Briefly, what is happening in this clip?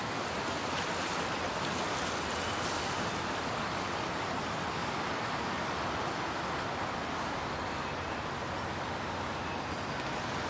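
Steady rushing noise at an even level throughout, with no pauses or surges.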